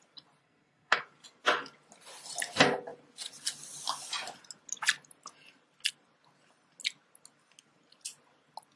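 Close-miked biting and chewing of fresh strawberries: separate wet, squishy clicks and smacks, with a louder stretch of noise about two to four seconds in.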